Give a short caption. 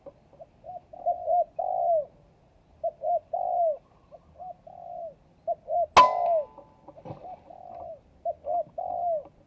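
Spotted dove cooing: repeated phrases of short, low coos.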